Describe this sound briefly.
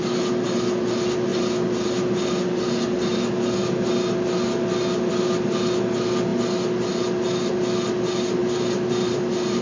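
Laser engraver running as it engraves a wooden drumstick on a rotary attachment.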